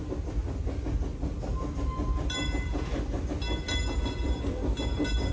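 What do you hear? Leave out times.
Steam train rolling past with a steady rumble and clatter of wheels on the track.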